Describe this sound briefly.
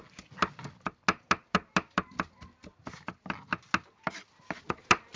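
A cleaver chopping food on a wooden chopping block.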